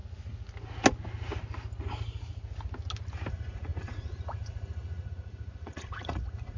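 A small 12-volt bilge pump running submerged in a bucket of water: a low steady hum with a fast pulsing. Over it come splashes and knocks as a hand works grease and debris out of the clogged pump, with the sharpest knock about a second in.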